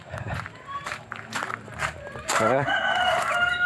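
A rooster crowing once, starting a little past halfway: a loud, drawn-out call held for about a second and a half.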